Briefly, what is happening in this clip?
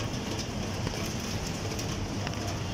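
Steady rain hiss with irregular ticks of drops landing on wet steel railings and stair plates.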